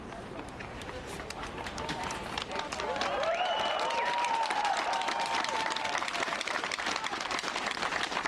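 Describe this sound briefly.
Outdoor audience applauding.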